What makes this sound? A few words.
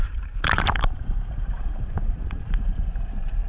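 underwater ambience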